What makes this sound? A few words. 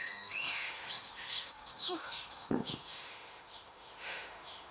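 birds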